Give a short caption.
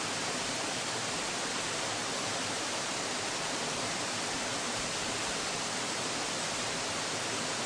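Water rushing steadily from a tall waterfall and the rocky stream below it: an even, unbroken hiss that does not change.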